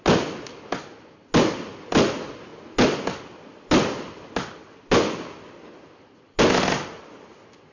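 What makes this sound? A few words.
firework cake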